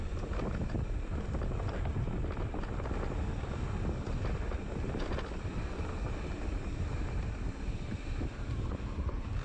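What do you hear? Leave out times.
Steady wind rumble on the microphone of a camera on an electric mountain bike being ridden, mixed with the tyres rolling over the track.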